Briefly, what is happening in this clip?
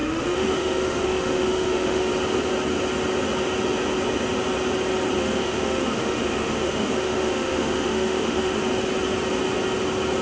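Vax OnePWR cordless carpet cleaner switched on.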